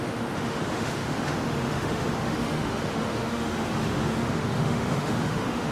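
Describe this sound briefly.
Steady drone of a powerboat's outboard engines running past, mixed with the rush of its wake and wind on the microphone. For most of it this is the MTI 390X catamaran's twin outboards.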